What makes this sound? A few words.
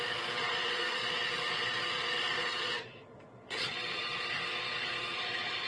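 citrus juicer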